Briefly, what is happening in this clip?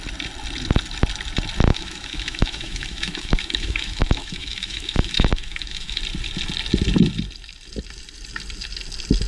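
Water heard from underwater, muffled and steady.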